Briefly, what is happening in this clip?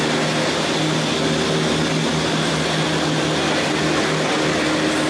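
Heavy rain falling steadily, with a steady low machine hum underneath.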